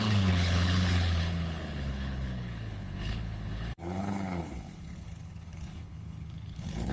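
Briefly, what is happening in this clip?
Off-road vehicle's engine working hard, revved up and down again and again as it climbs and crawls.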